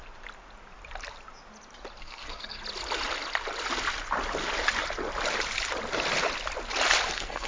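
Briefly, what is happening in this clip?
Water splashing and sloshing, coming in irregular swells and lulls.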